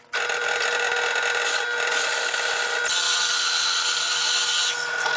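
Delta 17-900 drill press running with a steady motor whine while a Forstner bit bores into a wooden board. The cutting hiss swells for a couple of seconds in the middle as the bit is fed into the wood.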